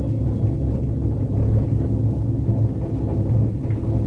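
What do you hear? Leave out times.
Steady low rumble and hum of a gondola lift cabin running along its cable, heard from inside the cabin.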